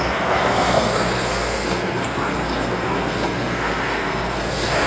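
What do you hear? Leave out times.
A person breathing slowly close to the microphone.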